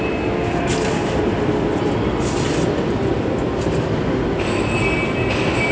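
A steady mechanical rumble with a few brief hissing bursts.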